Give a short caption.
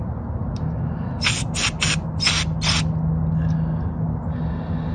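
Aerosol carb cleaner sprayed in short, rapid spurts into the passages of a leaf blower carburetor to clean them. There are two runs of quick hissing puffs.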